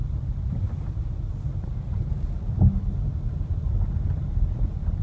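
Steady low rumble of a car's engine and tyres on a slushy road, heard from inside the cabin, with one short knock a little before the middle.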